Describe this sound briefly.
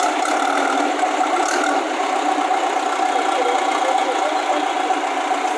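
JCB 3DX backhoe loader's diesel engine running steadily as the machine pushes soil with its lowered front loader bucket.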